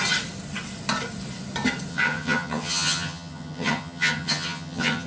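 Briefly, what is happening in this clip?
Slotted wooden spatula stirring and scraping against a nonstick pot in quick irregular strokes, over a steady sizzle of chopped tomato and onion-spice masala frying in ghee.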